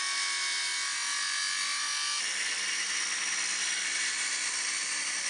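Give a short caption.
A 1200 W Londa corded circular saw cutting lengthwise through a thick laminated wooden beam, its motor running steadily under load.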